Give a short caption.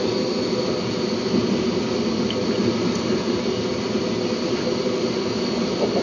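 Steady running noise inside a moving passenger train carriage: a low, even rumble of the wheels on the track.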